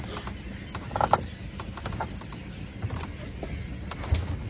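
Low steady rumble of the towing motorboat's engine, with a short bird call about a second in.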